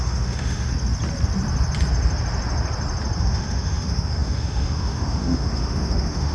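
A steady, high-pitched insect chorus of chirring crickets, with a low rumble underneath.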